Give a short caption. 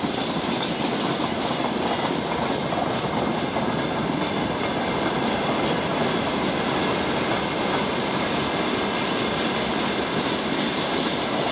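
Freight train of open-top gondola wagons rolling past close by.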